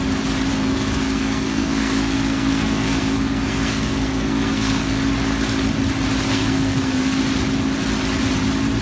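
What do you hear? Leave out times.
Boat motor running steadily, a constant hum that holds one pitch, over a continuous rushing noise.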